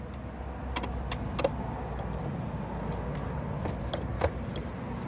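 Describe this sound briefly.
Scattered clicks and scrapes of a metal screwdriver working at the plastic mass airflow sensor housing on a car's air intake, over a steady low hum.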